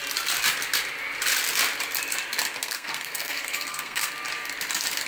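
Scissors snipping through a plastic instant-noodle packet and its small seasoning sachet, with the foil-plastic wrapper crinkling: a string of irregular sharp snips and rustles.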